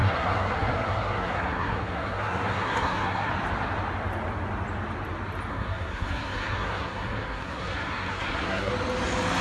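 Steady outdoor vehicle noise: a low rumble with a hiss over it, growing slightly louder near the end, where a faint steady hum comes in.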